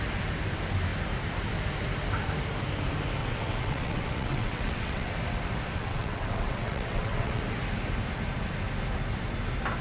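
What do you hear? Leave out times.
Steady outdoor background noise with a low rumble.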